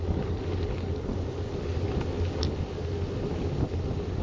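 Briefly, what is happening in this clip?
Wind buffeting the action camera's microphone and mountain-bike tyres rolling over a gravel road at speed, a steady rushing rumble.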